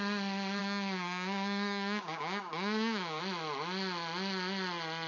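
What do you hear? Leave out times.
Two-stroke chainsaw cutting through a tree limb at high revs, its engine note wavering as the chain bites into the wood.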